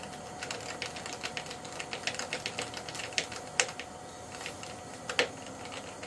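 Hand screwdriver turning a screw into a model jet's wing: a run of quick small clicks, with two sharper clicks about three and a half and five seconds in.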